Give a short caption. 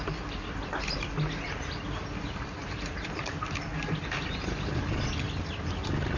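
European goldfinch and greenfinch feeding on sunflower seeds: scattered faint clicks and taps as the finches husk seeds and shift in the seed pan, with an occasional brief chirp.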